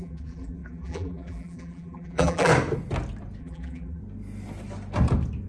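Plastic lid and circulator collar being taken off a plastic sous vide water-bath container: a loud clatter about two and a half seconds in lasting under a second, then a duller knock near the end.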